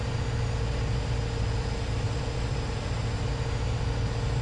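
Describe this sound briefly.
Propeller aircraft engine running steadily in flight, a loud, even drone with the propeller's hum, heard from inside the cabin.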